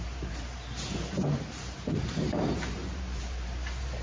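A few faint, soft knocks and shuffles of someone moving about and handling things while retrieving a small dropped part.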